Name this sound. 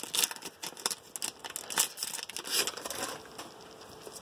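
card pack wrapper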